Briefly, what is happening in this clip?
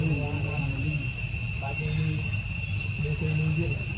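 Steady high-pitched insect drone made of several constant tones.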